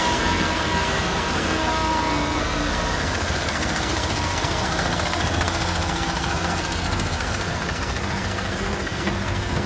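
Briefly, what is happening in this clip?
Passenger cars of a train rolling past on the rails: a steady rumble of steel wheels on track with a thin high whine over it.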